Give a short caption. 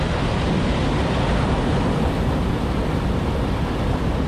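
Water of the Amaravathi River rushing over a check dam, a steady loud rush; the dam is full and overflowing after heavy rain.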